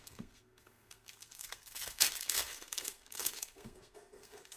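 Plastic-foil wrapper of a Panini Prizm basketball card pack being torn open and crinkled by hand, in a run of crackly bursts loudest about two seconds in.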